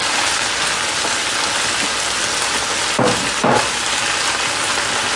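Shredded cabbage, celery, onion and carrot frying in olive oil in a large pan: a steady sizzling hiss. About three seconds in come two sharp knocks, half a second apart, of the stirring spatula against the pan.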